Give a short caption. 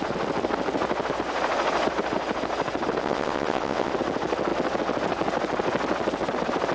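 Steady helicopter engine and rotor noise, recorded from on board the helicopter.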